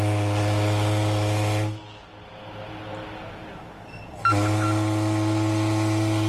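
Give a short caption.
Steamship's steam whistle sounding two long blasts.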